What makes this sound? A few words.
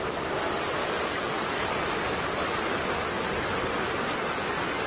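floodwater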